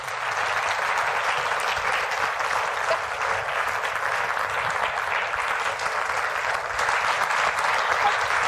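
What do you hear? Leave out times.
Audience applauding.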